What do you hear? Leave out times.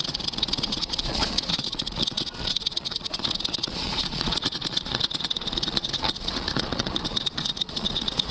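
A thin stick scraping and ticking against the sides of a small plastic cup as two-part epoxy casting resin is stirred by hand, a steady rapid scraping. The resin and hardener, mixed 3:1 and tinted, are being stirred until they blend fully and turn clear.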